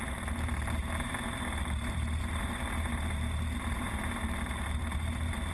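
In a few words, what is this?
racing car engine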